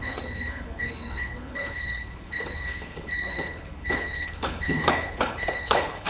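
A delivery truck's reversing alarm beeping steadily, about one beep every three-quarters of a second, stopping about six seconds in as a low engine rumble rises. A few sharp knocks come shortly before the beeping stops.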